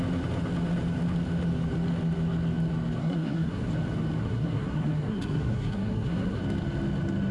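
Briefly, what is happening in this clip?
Cabin noise of a Boeing 737-800 rolling along the runway after touchdown: a steady rumble with a low hum from its CFM56 engines that slowly falls in pitch as the aircraft slows.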